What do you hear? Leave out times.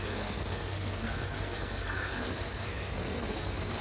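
Steady outdoor background hiss.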